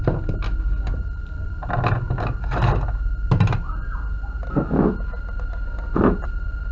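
Irregular knocks, clicks and clatter of handling, about a dozen, the loudest near the start and about six seconds in, over a steady low electrical hum and a faint steady high whine.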